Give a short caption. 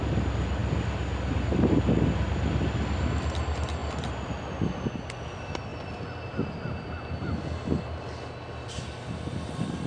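Norfolk Southern EMD diesel locomotives running as a freight train draws closer.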